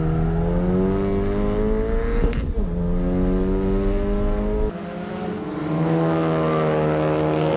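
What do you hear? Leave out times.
Honda Civic Type R's turbocharged 2.0-litre four-cylinder heard onboard at full throttle around a track, the revs climbing through the gears and dropping under braking several times.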